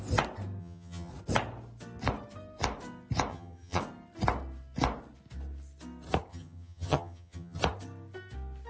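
Chef's knife cutting raw carrot on a cutting board: about a dozen separate, evenly spaced cuts, each a sharp knock of the blade through the carrot onto the board.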